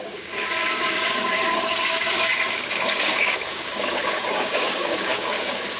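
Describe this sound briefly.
American Standard Afwall flushometer toilets flushing.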